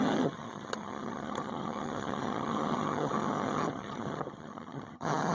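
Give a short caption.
Car running, heard from inside the cabin.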